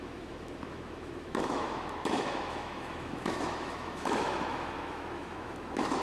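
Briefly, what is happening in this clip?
Tennis rally on a clay court.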